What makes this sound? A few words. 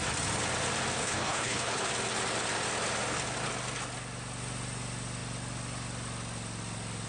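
lawn mower engine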